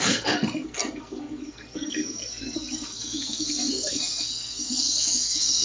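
A few knocks and handling clicks, then a soldering iron working on a circuit board: solder and flux sizzling in a steady hiss that builds from about two seconds in.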